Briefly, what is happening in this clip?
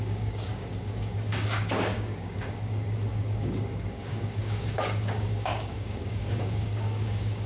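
A knife tapping and scraping on a plastic cutting board as small fish are split open.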